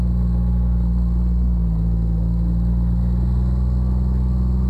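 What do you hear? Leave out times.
Engine of a side-by-side utility vehicle running steadily while driving, heard from inside its open cab.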